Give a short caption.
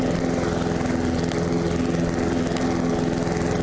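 Gasoline lawn mower engine running steadily, loud and close, with an unchanging pitch.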